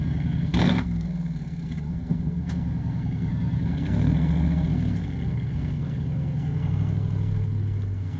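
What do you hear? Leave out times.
Dodge Challenger with side-exit exhaust idling with a deep rumble.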